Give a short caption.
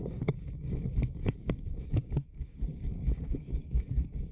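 Footsteps and rustling of branches and leaves against body and gear while pushing through undergrowth, played back sped up so that they run together into a rapid, choppy scraping and crackling.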